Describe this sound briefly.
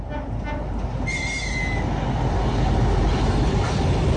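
2TE10 twin-section diesel locomotive with its two-stroke opposed-piston diesel engines, hauling a freight train as it approaches and passes close by. The engine and wheel rumble grows steadily louder.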